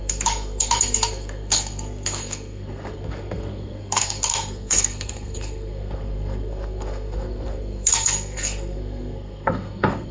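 Small metal-bladed spreading knife clicking and clinking against a glass jar while chili paste is scooped out, in three short clusters of quick taps with a brief high ring.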